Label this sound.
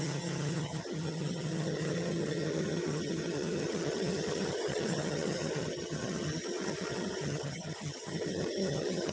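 motorcycle engine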